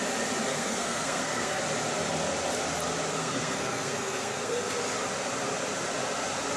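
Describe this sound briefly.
Steady background noise: an even hiss with a faint low hum, without distinct events.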